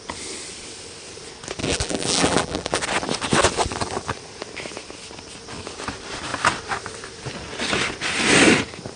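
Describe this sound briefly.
A shrink-wrapped vinyl LP sleeve being handled in a cardboard shipping box.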